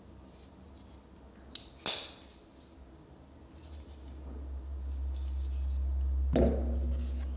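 Titanium-handled folding knife's blade snapping shut with a sharp, bright metallic click about one and a half seconds in. A second, lower click follows about six seconds in, over a low rumble of handling.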